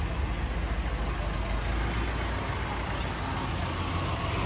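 Tractor diesel engine running at low speed as a light-decorated tractor drives slowly past close by, giving a steady low engine throb.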